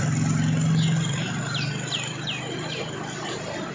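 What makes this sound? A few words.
motor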